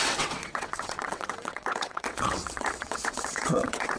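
A person's voice laughing and making wordless vocal sounds, starting abruptly, mixed with scattered short clicks and rustles.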